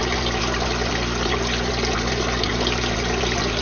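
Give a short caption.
Water trickling steadily through an aquaponics system, with a steady low hum underneath.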